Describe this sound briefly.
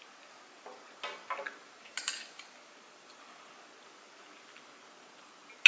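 Metal chopsticks clicking and tapping against a plate and a small sauce dish.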